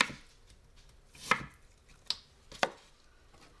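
Chef's knife cutting a peeled English cucumber into sticks on a wooden cutting board: four sharp knife strikes against the board at uneven intervals.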